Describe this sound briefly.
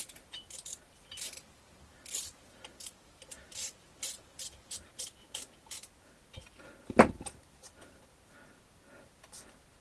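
Small metal clicks, taps and rattles from hand work on an enlarger's parts and wiring.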